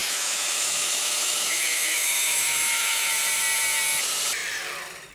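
Angle grinder with a 1 mm slitting disc grinding down a peened rivet head on a metal armour plate to level it with the surface. Steady, shrill grinding that stops about four and a half seconds in, then fades as the disc spins down.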